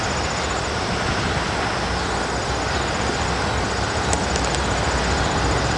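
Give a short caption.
Insects chirping in a steady, high, evenly pulsing trill, over the low rumble of a distant freight train led by GE diesel locomotives, growing slowly louder as it approaches.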